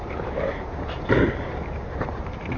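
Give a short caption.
Footsteps of a person walking on an asphalt path, with scattered clicks and rustles of clothing against a body-worn camera, over a steady low hum.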